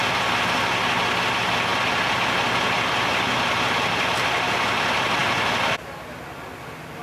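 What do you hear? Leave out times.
A fire ladder truck's diesel engine running steadily, with indistinct voices underneath.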